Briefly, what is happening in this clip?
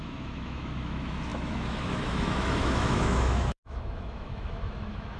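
Large farm tractor diesel engines.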